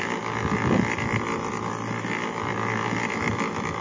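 Concrete mixer running steadily with a constant hum, its drum turning over a batch of concrete.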